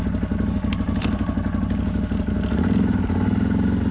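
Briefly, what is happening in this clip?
ATV engine running at low revs.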